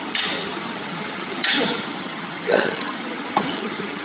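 Stage-combat weapon striking a shield in a rehearsed fight: four sharp knocks, the first two loudest.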